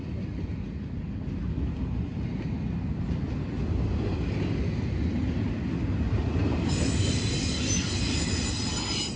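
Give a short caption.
Empty intermodal well cars of a CSX freight train rolling past with a steady low rumble of wheels on rail. High-pitched wheel squeal comes in three stretches.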